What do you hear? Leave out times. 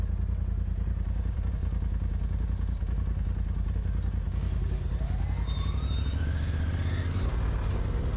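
Off-road vehicle engine running steadily under way.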